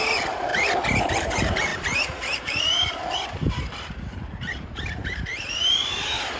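ARRMA Senton 3S short-course RC truck's brushless motor whining, its pitch rising and falling in quick swoops as the throttle is blipped, then climbing in one long rising whine near the end as the truck speeds away.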